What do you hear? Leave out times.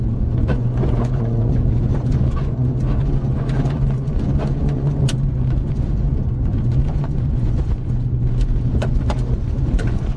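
Seat Ibiza Cupra engine pulling hard under full throttle on a gravel road, heard from inside the car. Its pitch climbs and drops back several times at gear changes, with sharp ticks of gravel striking the car.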